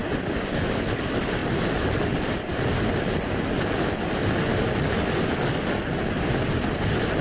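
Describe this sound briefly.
Steady wind rush over the microphone mixed with tyre and road noise from a motor scooter cruising at motorway speed.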